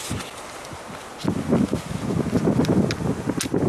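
Handling noise of a stainless Dan Wesson 715 .357 Magnum revolver being worked with gloved hands, with a few sharp metallic clicks. The loudest click comes about three and a half seconds in, after a quiet first second or so.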